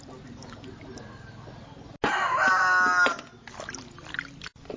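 A rooster crows once, loudly, for a little over a second, starting about two seconds in. Before it comes faint sloshing of water from hands washing cut green bell pepper in a plastic basin.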